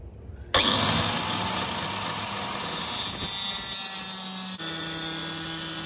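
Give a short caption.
Hand-held electric circular saw with a toothed blade cutting through plywood: a steady high motor whine over the rasp of the cut.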